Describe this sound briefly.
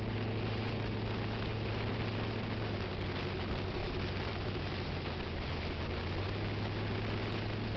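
Street-legal sprint car's fuel-injected V8, with eight open injector stacks, running at a steady cruise on the street, its note stepping down and back up a little a few times. Heavy wind noise on the microphone.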